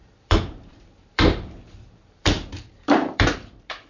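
Hatchet chopping into green black walnut, hewing a ladle blank: six sharp chops at an uneven pace, about one or two a second, two of them close together near the end. The fresh wood is still green and rubbery under the blade.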